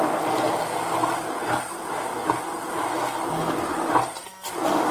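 Cuisinart Smart Stick cordless hand blender running steadily in a beaker, its blade blending fresh and frozen fruit into a smoothie. It cuts out briefly about four seconds in, then starts again.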